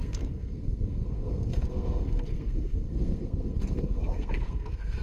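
Wind buffeting the microphone of a camera on a moving canoe: a steady low rumble, with a few faint ticks from the boat and water.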